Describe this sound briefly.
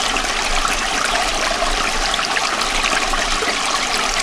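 Steady flowing-water sound like a running stream: an even rushing noise that never rises, falls or breaks.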